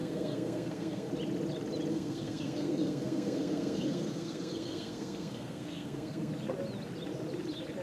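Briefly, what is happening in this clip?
Outdoor ambience of small birds chirping repeatedly over a steady low rumble, with a horse moving on sand arena footing.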